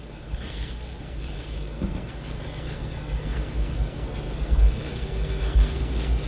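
Steady low hum and rumble, with faint rustling and a few soft low bumps about two thirds of the way through.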